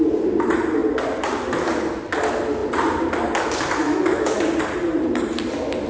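Table-tennis rally: the celluloid-type plastic ball clicking sharply off the bats and the table in quick alternation, often two clicks close together, one side playing with a pimpled-rubber bat.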